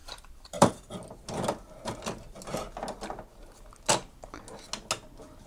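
Hard plastic toy parts clicking and tapping as 3D-printed armour pieces are handled and fitted onto a transforming robot figure. Sharper clicks come about a second in and again about four seconds in.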